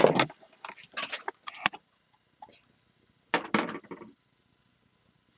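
Knocks, clatter and rustling of things being handled on a workbench: a sharp knock at the start, then a dense clatter, a few small clicks, and another short burst about three and a half seconds in.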